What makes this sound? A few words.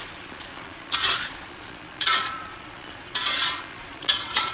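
wok stirring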